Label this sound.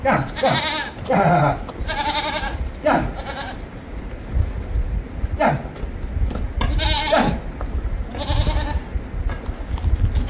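goat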